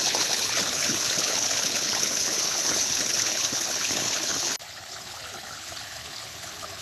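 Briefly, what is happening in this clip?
Water gushing and splashing steadily as it pours down into a muddy earthen channel.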